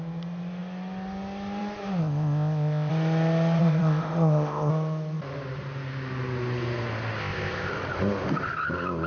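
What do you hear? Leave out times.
Fiat Seicento rally car's small four-cylinder engine pulling hard as it approaches, rising in pitch and getting louder.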